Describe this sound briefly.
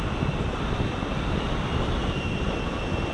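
Steady rush of wind buffeting the camera microphone on a hang glider in free flight, with a faint high whistle that comes and goes.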